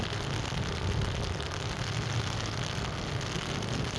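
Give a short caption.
Wind buffeting the microphone.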